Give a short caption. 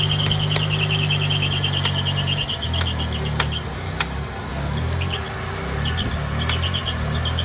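UAZ-469 engine running while the vehicle sits stuck in deep mud.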